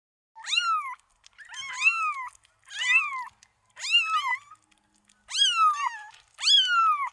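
Kitten meowing, about six short high mews a second or so apart, each rising and falling in pitch. Near the end a wolf starts a long howl held at a steady pitch.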